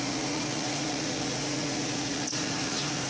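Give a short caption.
Steady low hum and hiss of a running fan or kitchen appliance, with a few faint light clicks, as a plastic spoon works ground beef across a metal baking pan.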